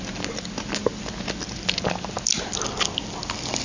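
Close-miked mouth sounds of someone chewing and crunching toasted sandwich bread, with scattered small crunches and one sharper, louder crunch about two and a half seconds in.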